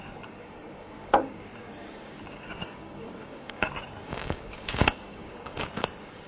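Steady background hiss with a faint high whine, broken by a few scattered clicks and knocks: a sharp one about one and a half seconds in, then a cluster of small knocks about four to six seconds in.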